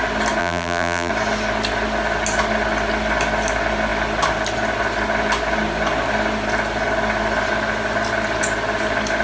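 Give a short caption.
Eating sounds: spaghetti slurped and chewed, with light scattered clicks of forks on a plate and bowl, over a steady mechanical hum in a small room.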